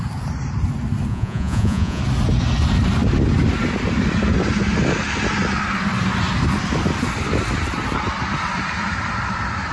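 Low rumble of a vehicle passing on a road, swelling to its loudest about three and a half seconds in and slowly fading, with wind buffeting the microphone.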